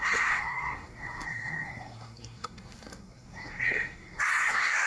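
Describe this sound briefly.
A flock of house crows cawing as they compete over food.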